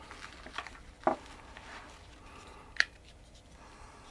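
Handling noises as a folded DJI OM5 gimbal is put into its soft carrying pouch: faint rustling of the fabric, a dull knock about a second in and a sharp click at about three seconds.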